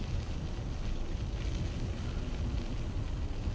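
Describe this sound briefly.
Steady wind rumbling on the microphone.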